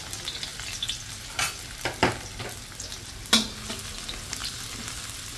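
Shallots, garlic and belacan sizzling in hot oil in a stainless steel wok, sautéed until fragrant, with a steady hiss. A spatula scrapes and knocks against the wok several times, the loudest knock about three and a half seconds in.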